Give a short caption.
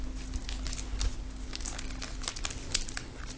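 Cigarette rolling paper crinkling and rustling as a roll-up is rolled between the fingers: many faint, quick crackles.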